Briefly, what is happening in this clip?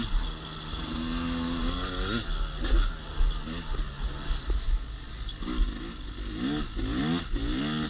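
Yamaha YZ250X 250cc two-stroke single-cylinder dirt bike engine under way, its pitch climbing and dropping back again and again as the rider accelerates and shifts, with a steady wind rumble on the microphone.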